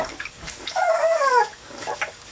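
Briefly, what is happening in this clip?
Vizsla puppies whining and yipping in short, wavering, high-pitched calls, several in quick succession, while they lap puppy mush from a metal pan. There are small wet clicks between the calls.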